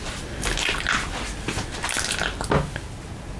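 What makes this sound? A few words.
slime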